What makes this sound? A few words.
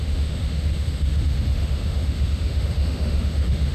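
rumble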